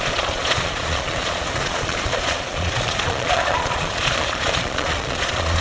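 Fountain water jets falling back into the basin, a steady rain-like splashing and spatter of water.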